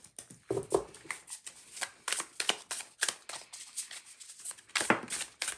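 A tarot deck being shuffled overhand between two hands: an irregular run of soft card slaps and flicks, several a second, a few of them louder.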